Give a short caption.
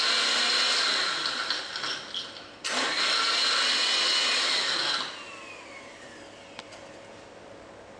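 Bar blender crushing ice with cucumber, ginger, gin and sugar into a frozen cocktail.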